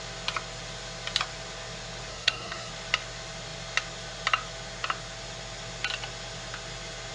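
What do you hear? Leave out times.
A wooden spoon scraping and tapping thick barbecue sauce out of a metal measuring cup into a mixing bowl.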